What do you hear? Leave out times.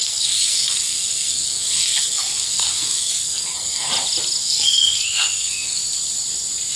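Tropical rainforest insect chorus: a steady high-pitched drone.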